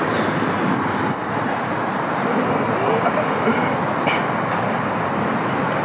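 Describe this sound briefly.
Steady road traffic noise from cars passing on a busy city street.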